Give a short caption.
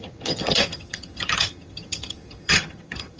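Irregular sharp clicks, taps and light knocks of small toy trains and trucks being handled and moved about, with short runs of rattling and rolling here and there.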